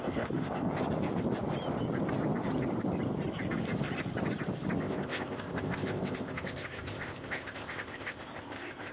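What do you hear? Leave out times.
A large flock of mallards quacking and chattering together in a continuous din.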